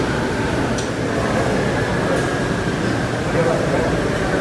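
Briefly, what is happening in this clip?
Busy gym background: a steady murmur of distant voices over a low hum.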